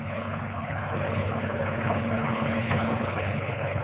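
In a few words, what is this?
excavator engine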